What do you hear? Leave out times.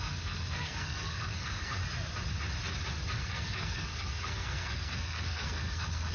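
Former Huntington & Broad Top Mountain 2-8-0 No. 38, a 1927 Baldwin Consolidation steam locomotive, approaching slowly.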